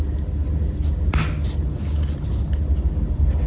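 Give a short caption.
Plastic Lego bricks handled in the fingers with soft clicks and rustles.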